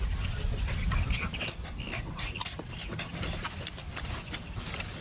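Close-up eating sounds: irregular crisp clicks, crunches and rustles as shrimp and lettuce leaves are handled and chewed, over a low steady rumble.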